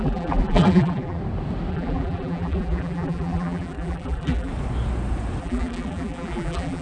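City street traffic: a steady low rumble of passing vehicles, with a brief louder noise about half a second in.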